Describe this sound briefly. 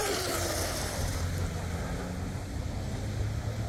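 RC catamaran speed boat with a brushless motor running flat out.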